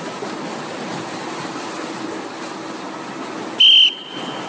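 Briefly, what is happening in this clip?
A swimming instructor's whistle gives short, sharp blasts.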